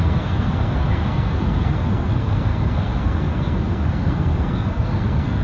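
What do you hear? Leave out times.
Walt Disney World Mark VI monorail train rolling along its concrete beam: a steady low rumble, with a few faint bird chirps above it.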